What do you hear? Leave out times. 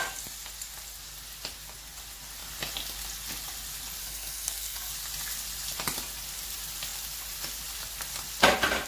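A metal spoon stirring and scraping onions frying in oil in a nonstick frying pan.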